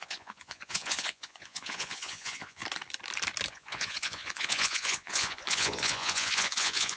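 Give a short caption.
Clear plastic bag crinkling and rustling in the hands as it is opened and handled, a continuous run of dense crackles.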